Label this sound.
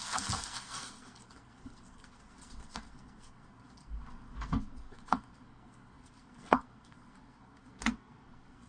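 packaging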